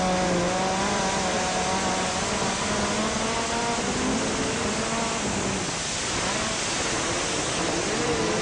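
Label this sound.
race car engine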